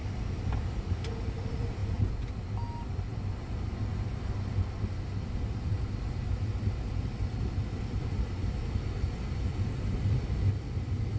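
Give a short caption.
ATR 72-500's twin turboprop engines and propellers running steadily, heard inside the cockpit as a loud, even low rumble.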